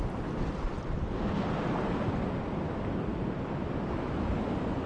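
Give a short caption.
Fast mountain river rushing steadily through rapids, a continuous dense wash of white water with a few brief louder swells.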